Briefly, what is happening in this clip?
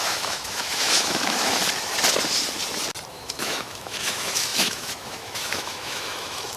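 Plastic bag crinkling and rustling as it is handled close to the microphone, in uneven loud spells with short pauses.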